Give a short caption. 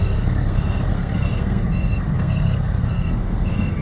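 Forklift engine running steadily, with a few sharp clicks and knocks in the first part.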